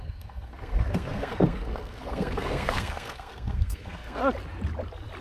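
Rustling and handling noise with small clicks, strongest in the first half, over a low rumble, with a brief vocal sound about four seconds in.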